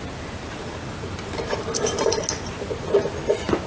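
Light metallic clicks and taps of a Wildey Survivor pistol's barrel rib and its spring-loaded detent parts being handled and fitted onto the barrel. The clicks come in a quick cluster about two seconds in and a few more near the end.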